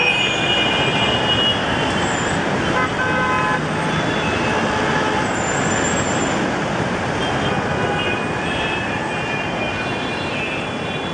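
Busy street traffic: a steady wash of passing vehicles, with car horns tooting near the start and again around two and a half to three and a half seconds in.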